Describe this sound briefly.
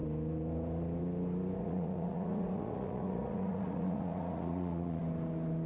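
Toyota FJ Cruiser's 4.0-litre V6 pulling through mud on the throttle.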